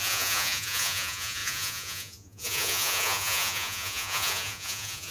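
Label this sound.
wrapper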